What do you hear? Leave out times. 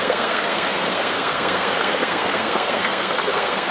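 Mountain stream pouring over a small rocky cascade, a steady, even rush of water.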